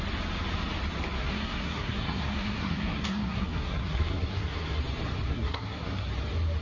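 Isuzu Erga city bus (2KG-LV290N3) with its diesel engine running as it drives along, heard inside the cabin as a steady low drone with road noise. About four seconds in the engine note drops to a lower hum.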